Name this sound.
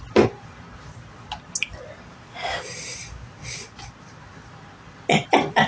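laughter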